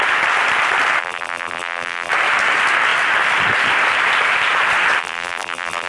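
A large audience applauding steadily: dense, even clapping with no break.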